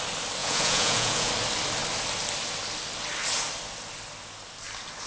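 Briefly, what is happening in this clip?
Coconut water being poured slowly into very hot caramelized sugar in a wok, hissing and sizzling hard as it boils up on contact.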